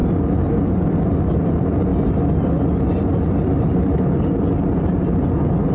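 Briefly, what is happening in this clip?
Steady loud cabin noise of a jet airliner in flight.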